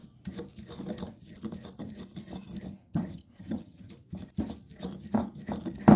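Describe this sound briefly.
Stone pestle grinding shallots, garlic, ginger and candlenuts into a wet paste against a stone mortar (ulekan and cobek): irregular scraping, crunching strokes with a few sharper knocks.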